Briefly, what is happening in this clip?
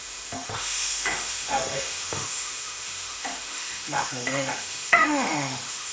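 Chicken pieces and sliced courgette sizzling steadily in a pan, while a wooden spatula stirs them and scrapes and knocks against the pan in irregular strokes.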